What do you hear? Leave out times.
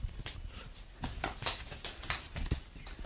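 Bare feet stepping and shuffling on packed dirt during sparring footwork.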